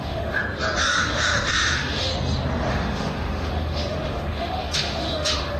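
A crow cawing three times in quick succession about a second in, over fainter birdsong. Two sharp clicks come near the end.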